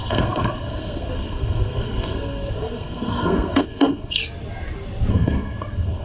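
A metal spoon knocking twice, sharply, on the pan about a third of a second apart, a little under four seconds in, while foam is skimmed off boiling strawberry jam. A faint chirp follows just after.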